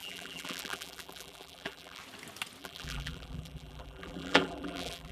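Chunks of wet raw tuna sliding and pattering off an aluminium tray into an aluminium pot. A low rumble comes in about halfway, and there are two sharp knocks near the end.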